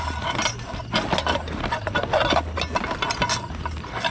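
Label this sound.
handled objects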